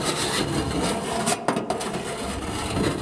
elevator moving scraping metal sliding
sounds recorded on zoom h2n, edited in audacity.
descending, friction, grinding, lift, metallic, scraping, scuff, slide